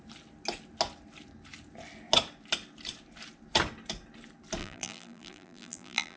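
Two metal forks clinking and scraping against a ceramic bowl as they shred cooked meat, in irregular sharp clinks about two a second.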